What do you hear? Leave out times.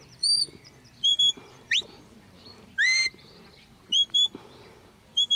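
Shepherd's whistle commands to a working sheepdog.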